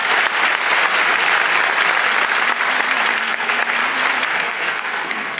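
A large audience clapping, starting loud and slowly dying down toward the end.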